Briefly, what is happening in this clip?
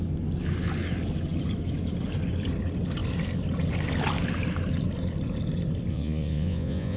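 Water pouring and trickling out of a plastic pipe into a plastic basket, over a steady low rumble.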